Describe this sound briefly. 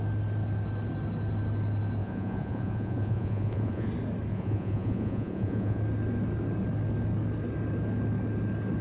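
Airliner cabin noise in flight: the steady, loud drone of the jet engines and rushing air, with a constant low hum underneath.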